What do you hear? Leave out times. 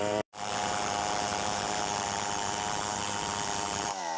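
Stihl two-stroke chainsaw running at high revs under load as it rips a squared log lengthwise into boards, the engine pitch wavering as the chain bites.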